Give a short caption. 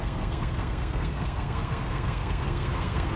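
Vintage tractor engines running steadily. The nearest and loudest is the Minneapolis-Moline tractor the recorder rides on, with another tractor passing close by.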